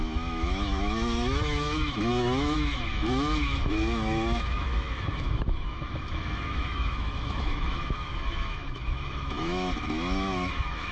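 KTM motocross bike's engine revving hard, its pitch climbing and falling back several times in quick succession, then again about nine and a half seconds in, over a steady rush of wind noise.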